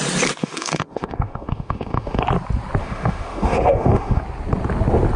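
A splash about half a second in, then river water heard from under the surface: muffled bubbling and sloshing with many small clicks and knocks as a released fish is let go from a hand.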